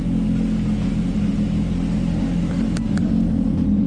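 Steady low engine rumble on a ferry's vehicle deck, with two short clicks about three seconds in.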